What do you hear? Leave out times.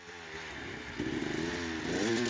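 Enduro dirt bike engine revved in short repeated bursts, the pitch rising and falling each time, as the bike struggles for grip on a muddy climb.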